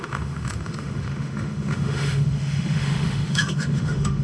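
Hot water poured from a small metal pot into an AeroPress, a steady trickling stream over a low hum, with a few light metal clinks about three and a half seconds in as the pour ends.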